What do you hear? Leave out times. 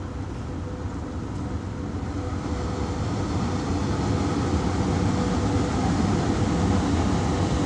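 Train running on the station tracks.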